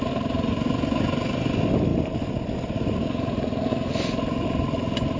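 Dual-sport motorcycle engine running steadily at low speed on a gravel track, with a rattling noise that the rider cannot place and does not think comes from the bike.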